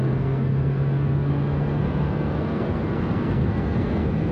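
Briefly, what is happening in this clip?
Honda car's engine heard from inside the cabin under hard acceleration.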